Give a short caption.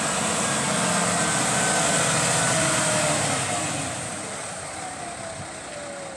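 Diesel engine of a 2012 International ProStar tractor driving past.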